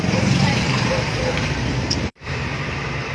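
Brother electric sewing machine running steadily, with voices in the background. The sound cuts off abruptly about two seconds in, and a quieter steady sound follows.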